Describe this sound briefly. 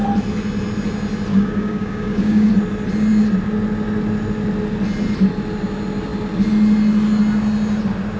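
A steady low electrical hum, with brief patches of faint hiss or rustle on top now and then.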